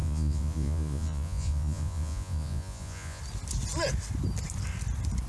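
Steady, loud low rumble of wind buffeting the microphone outdoors, with a man's short call about three and a half seconds in.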